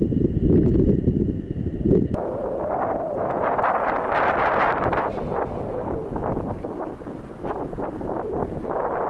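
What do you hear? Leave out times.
A train passing close by.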